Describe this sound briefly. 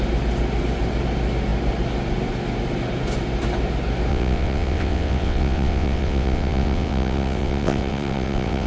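Steady droning hum of large wall-mounted gym fans, with a few sharp smacks of kicks and punches landing on gloves and shin guards scattered through it.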